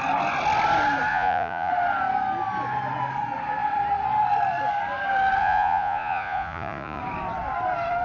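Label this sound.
police siren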